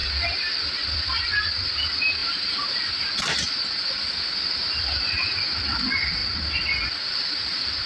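Steady high-pitched chorus of crickets in the background, with a sharp click a little under three and a half seconds in and a fainter click near the end.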